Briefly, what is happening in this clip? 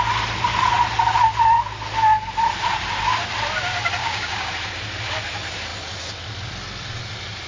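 Stock Jeep Wrangler's engine running under load as it crawls up bare sandstone.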